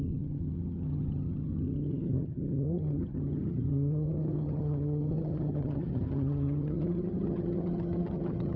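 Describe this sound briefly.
Kawasaki ZX-12R inline-four sportbike engine at full throttle from a standing start.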